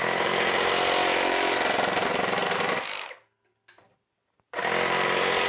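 Milwaukee M18 Fuel Super Sawzall reciprocating saw cutting through a wooden 1x6 with its orbital action on, at speed 5. Two cuts: the first runs about three seconds and stops, and after a pause of about a second and a half the saw starts again on the next cut.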